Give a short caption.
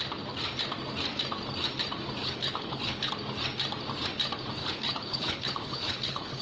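Paper cup making machine running at high speed: a steady, rapid mechanical clatter of closely spaced clicks from its forming and feeding stations.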